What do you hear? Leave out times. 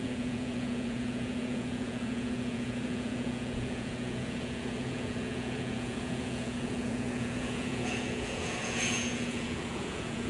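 Toyota Crown engine idling steadily with the air conditioning switched on, its raised idle speed just settled down.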